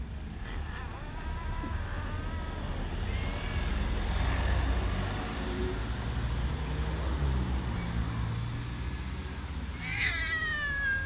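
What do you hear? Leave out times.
Stray cats meowing.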